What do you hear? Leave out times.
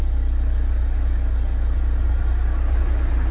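Ford Focus RS Mk3's 2.3-litre turbocharged four-cylinder idling steadily through its stock exhaust after a cold start.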